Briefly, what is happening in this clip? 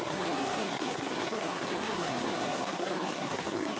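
Daytime fireworks barrage firing without pause, its reports so dense that they merge into one steady, loud roar.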